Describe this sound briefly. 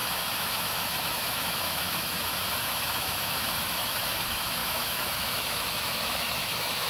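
Fountain's tall central jet and ring of angled jets splashing into the basin: a steady rush of falling water.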